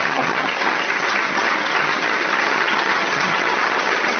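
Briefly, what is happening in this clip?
Audience applauding steadily.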